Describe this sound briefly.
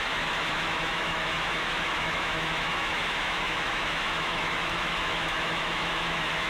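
Steady loud hiss with a low, unchanging hum running through it, carried on the analog FPV video link's audio as it reaches the ground receiver.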